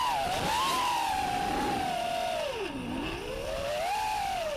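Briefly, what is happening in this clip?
FPV racing quadcopter's brushless motors whining, the pitch rising and falling with the throttle.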